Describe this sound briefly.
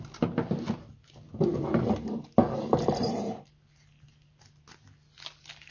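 Plastic packaging being crinkled and torn while unwrapping a new phone.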